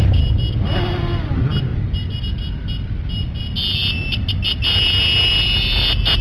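A procession of motorcycles riding slowly past one after another, engines rumbling, their note rising and falling as each machine goes by. From about three and a half seconds in, a high steady tone sounds over the engines.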